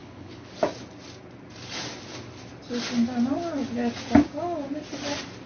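Plastic wrapping rustling as a round MDF wall niche is pulled out of it by hand, in two swishes, with a sharp click about half a second in and a knock near the middle. A voice speaks briefly in between.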